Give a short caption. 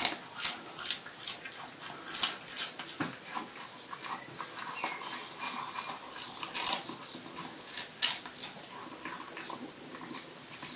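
Small dog eating dry kibble from a bowl: irregular crunching and clicks of kibble against the bowl, a few much louder than the rest.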